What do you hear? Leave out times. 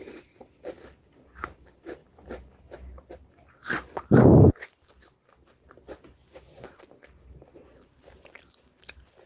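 Someone biting and chewing a crunchy chocolate-dipped Oreo cookie.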